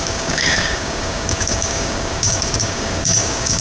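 Typing on a computer keyboard: a few separate keystrokes, mostly in the second half, over a steady background hiss.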